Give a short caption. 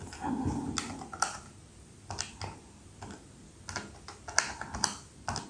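Buttons of a Casio fx-82MS scientific calculator pressed one after another as a long expression is keyed in: faint, quick, irregular clicks.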